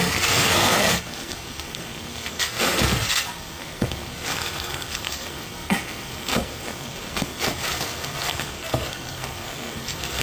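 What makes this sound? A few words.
air rammer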